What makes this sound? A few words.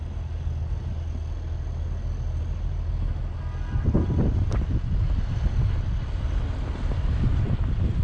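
vehicle engine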